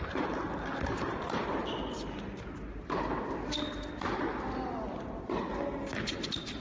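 Tennis balls being struck by racquets and bouncing on an indoor hard court: a string of sharp pops and thuds with echo from the hall, the loudest three coming close together near the end.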